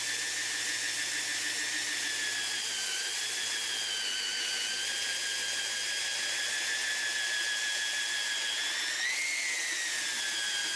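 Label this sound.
rotary tool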